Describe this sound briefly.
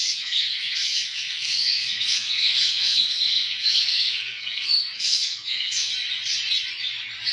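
Many small cage birds chirping in a dense, continuous chatter of short high chirps.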